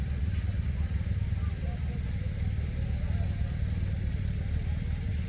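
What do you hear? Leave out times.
BMW GS motorcycle's boxer-twin engine idling with a steady low rumble, with faint voices of people around it.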